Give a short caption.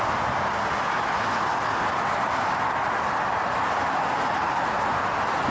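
Steady outdoor city street noise: a constant, even wash of traffic and urban background sound with no distinct events standing out.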